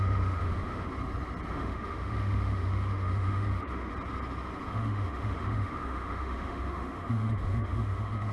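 A partly derestricted Motobi BS1 50 cc scooter's engine running at a steady cruise, with a low rumble that comes and goes several times.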